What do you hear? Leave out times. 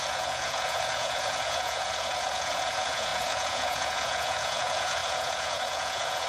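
Homemade radio-controlled excavator's motors and gearing running as its arm and bucket dig soil. It is a loud, steady mechanical grinding that holds unbroken, mostly high rather than low in pitch.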